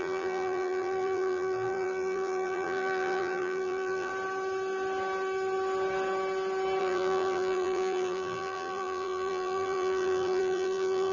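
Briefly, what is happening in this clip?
The 800 W spindle of a mini CNC wood router whines steadily at one pitch while its bit mills a shape out of a pine board, with the hiss of cutting under the whine.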